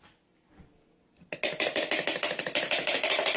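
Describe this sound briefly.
Metal spoon scraping quickly around the inside of a glass jar: a couple of soft clinks.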